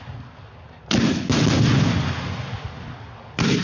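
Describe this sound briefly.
Daylight fireworks display.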